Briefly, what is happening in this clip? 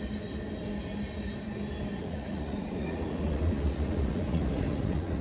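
Freight train of tank cars and autorack cars rolling past at close range: a steady rumble of steel wheels on rail with a low steady hum.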